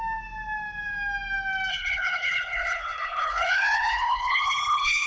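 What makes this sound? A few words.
siren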